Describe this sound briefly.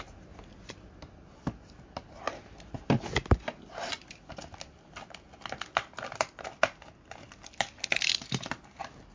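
Plastic shrink wrap on a sealed trading-card box being slit with a box cutter and torn off, crinkling and crackling, with scattered clicks and scratches as the box is handled and opened.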